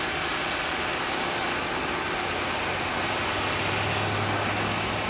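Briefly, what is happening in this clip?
Claas Jaguar 970 forage harvester with its MAN V8 engine running steadily under load while chopping maize, mixed with tractor engine noise.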